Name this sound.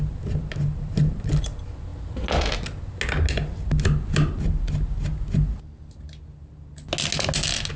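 wrench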